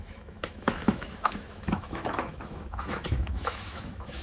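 A large dog working a plastic treat puzzle (Outward Hound Nina Ottosson Dog Brick): irregular clicks and knocks of its plastic lids and bone-shaped blocks as the dog noses at it, with the dog's sniffing and snuffling.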